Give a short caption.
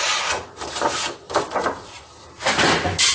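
A paper trimmer and sheets of patterned paper being handled on a cutting mat: an irregular run of knocks, clatter and paper shuffling.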